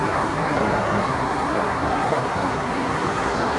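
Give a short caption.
Steady, even outdoor background noise with no distinct events, of the kind left by distant traffic.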